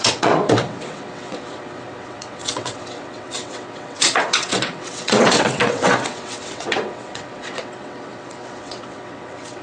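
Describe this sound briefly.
Pliers clicking and knocking against the sheet-aluminium radiator scoop and radiator in irregular, scattered strokes.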